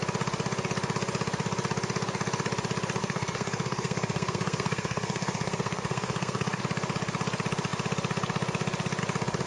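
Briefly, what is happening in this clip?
Boat engine running steadily, an even, continuous sound that holds the same pitch throughout.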